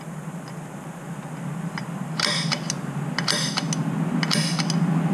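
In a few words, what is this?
center punch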